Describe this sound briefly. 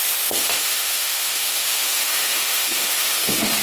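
Tomato pieces and bay leaves sizzling in hot oil in a metal kadhai, a steady hiss.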